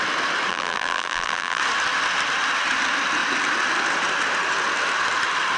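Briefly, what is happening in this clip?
N gauge model train running on its track with a camera riding on board: the wheels on the rails and the small motor make a loud, steady whirring rattle right at the microphone.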